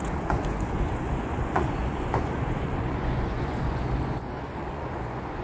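Steady outdoor background rumble and hiss, with a few faint clicks in the first half; it gets slightly quieter about four seconds in.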